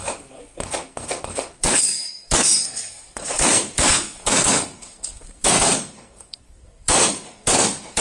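A shot timer's start beep at the very start, then a pistol firing about a dozen shots in quick pairs and strings. A metallic ring follows some shots, steel targets being hit.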